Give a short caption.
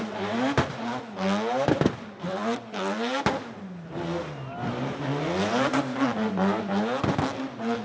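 Twin-turbo four-rotor 26B rotary engine in a Nissan Silvia S15 revving up and down over and over through a smoky drift and donuts, with tyres squealing and several sharp cracks from the car.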